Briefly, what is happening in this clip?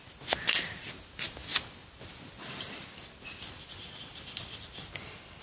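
Mascara tube and wand handled close to the microphone.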